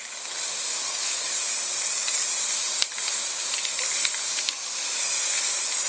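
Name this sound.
spray paint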